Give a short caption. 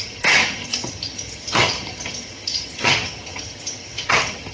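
Wet slaps and pats of oiled martabak dough being pressed and spread out by hand on a stainless steel table.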